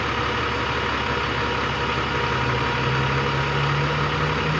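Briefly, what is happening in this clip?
The 15-litre six-cylinder diesel of a 2007 Peterbilt 357 crane truck idling steadily.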